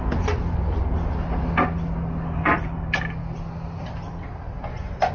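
A handful of sharp clicks and knocks as power tools and their plastic case are handled, over a low background hum that fades after about four seconds.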